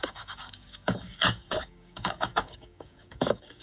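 A string of short scratches and clicks as a hand-held ink blending tool with a foam pad is handled and worked on a Distress ink pad, ready for inking paper edges.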